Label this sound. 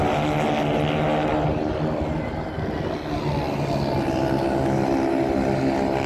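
race car engine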